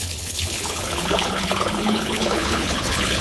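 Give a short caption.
Water pouring from a stone spout into a full bathtub, a steady splashing rush.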